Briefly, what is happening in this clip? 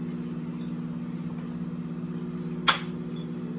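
Countertop microwave oven running: a steady, even hum, broken by a few short, sharp clicks.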